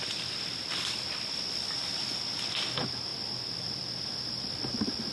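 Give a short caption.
A steady, high, even insect trill, with a few faint clicks and rustles.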